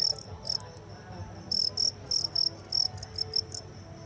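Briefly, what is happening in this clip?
Male fighting crickets chirping in the arena.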